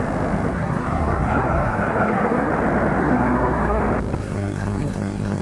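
A steady rushing noise over a low electrical hum, cutting off abruptly a little past four seconds in and leaving the hum alone.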